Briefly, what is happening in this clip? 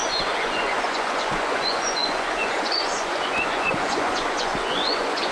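Steady rushing of flowing river water, with many short, high bird chirps scattered through it.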